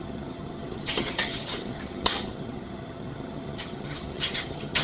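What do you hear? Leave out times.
Disposable gloves being pulled onto the hands and worked over the fingers: clusters of short rustles and crackles, with a faint steady hum underneath.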